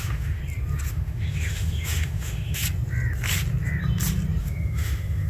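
Footsteps through grass and vegetation, about two steps a second, over a steady low rumble, with a few short bird calls.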